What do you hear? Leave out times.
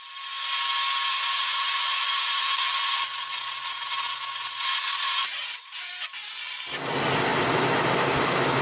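Time-lapsed shop noise from a cast iron repair, stick welding with nickel rod and peening with an air hammer. A steady hiss with a constant high tone runs with a few short breaks.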